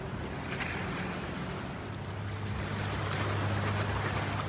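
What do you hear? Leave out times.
Steady low drone of a boat's engine over a haze of wind and water noise.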